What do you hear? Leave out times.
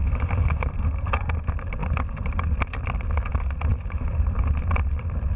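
Mountain bike riding over a rough dirt trail, heard from a handlebar-mounted camera: a steady wind rumble on the microphone, with the bike's frame and parts rattling and knocking over the bumps in quick, irregular clicks throughout.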